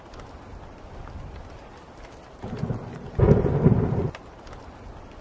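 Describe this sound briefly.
Steady rain falling.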